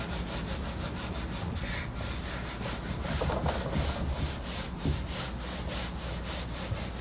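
Whiteboard eraser rubbing across a whiteboard in quick, repeated wiping strokes.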